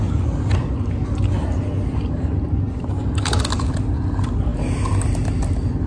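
A child biting and chewing crisp chips: a few sharp crunches, the loudest a quick cluster about three seconds in, over a steady low room hum.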